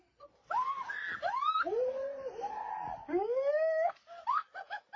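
Loud drawn-out cries that swoop up and down in pitch, several in a row, breaking near the end into a run of short, quick cries.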